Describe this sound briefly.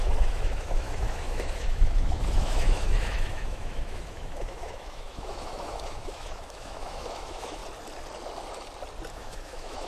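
Wind noise on the phone's microphone and small waves lapping at a rocky lakeshore, with the phone being handled.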